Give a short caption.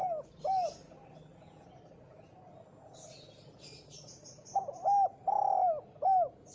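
Spotted dove cooing loudly.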